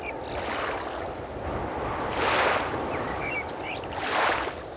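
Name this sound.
water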